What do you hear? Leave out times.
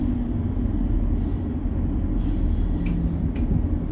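Cologne Stadtbahn car running between stations: a steady low rumble of wheels on rails, with a few sharp clicks and squeaks from the track.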